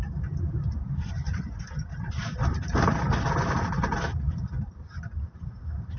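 Engine and road noise inside a moving SUV's cabin: a steady low rumble, with a louder rush of noise for about two seconds in the middle.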